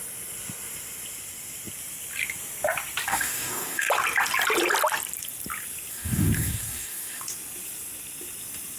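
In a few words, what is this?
bathwater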